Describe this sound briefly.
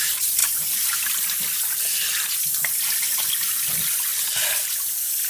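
Tap water running steadily into a sink, with small splashes as hands scoop water to rinse shaving lather off a face.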